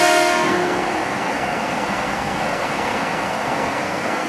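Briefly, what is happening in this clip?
Steady running noise of a passenger train heard from inside a coach.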